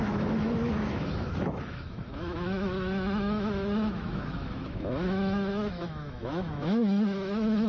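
Husqvarna TC 85 single-cylinder two-stroke motocross engine under hard throttle, heard onboard with wind and rushing noise. The revs drop briefly about one and a half seconds in, hold steady, then sweep sharply up twice near the end as the rider opens the throttle again.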